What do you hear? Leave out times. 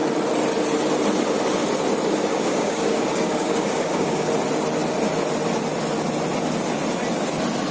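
Swaraj 8100 EX combine harvester running steadily under load while cutting wheat, its engine and machinery making one continuous, loud drone.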